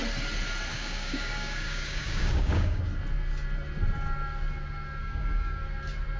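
Budapest M1 Millennium Underground train running between stations: a steady low rumble with faint high tones, swelling into a heavier rumble about two and a half seconds in, with a few short knocks.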